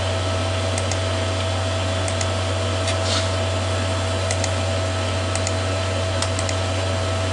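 Computer mouse clicking every second or so, often in quick pairs, as points of a spline curve are placed in a drawing program. Under the clicks runs a steady electrical hum with a faint steady tone.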